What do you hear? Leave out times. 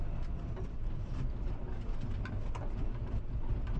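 Tractor engine running steadily under way, heard inside the cab, with a constant low drone and many small rattles and knocks as the tractor jolts over a rough dirt track and field stubble.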